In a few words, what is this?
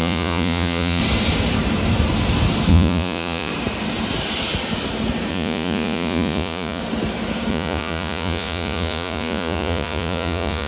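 jet engine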